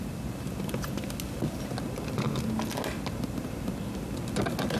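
Sharp clicks and taps of a hard-shell ukulele case being handled: a couple of single knocks, then a quick cluster of clicks near the end as its metal latches are snapped open.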